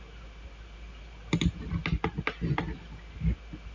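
Computer mouse and keyboard clicks: about half a dozen sharp clicks in quick succession starting about one and a half seconds in, then one more near the end.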